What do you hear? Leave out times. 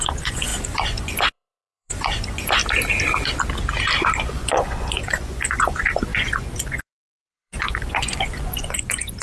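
Cat eating soft wet food: a run of irregular wet smacking, licking and chewing clicks. Four brief dead-silent gaps break it up.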